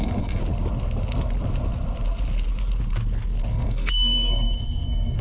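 Bicycle rolling on a gravel path: a steady low rumble of tyres and wind with small crackles of gravel. About three and a half seconds in, a bicycle bell dings once and rings on for about a second and a half.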